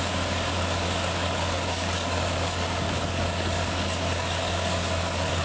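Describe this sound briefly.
Case CVX tractors and a Grimme potato harvester working together: tractor engines running steadily under load while the harvester's machinery runs.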